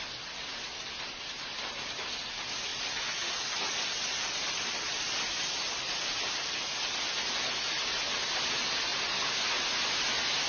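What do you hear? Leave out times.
Heavy monsoon rain pouring down as a dense, steady hiss.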